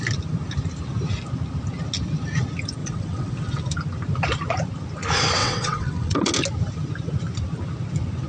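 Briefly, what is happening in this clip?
Small handling sounds from an angler working a fishing hook and line on a bamboo raft.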